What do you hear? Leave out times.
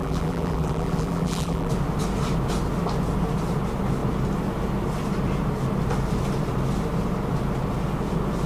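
Tram running, heard from inside the passenger car: a steady low rumble of motors and wheels on the rails, with scattered short clicks and rattles.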